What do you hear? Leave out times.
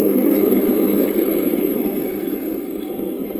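Simulated diesel engine sound from the EssOne sound module in a Tamiya CC-01 RC Unimog, played through the model's small on-board speaker as the truck drives.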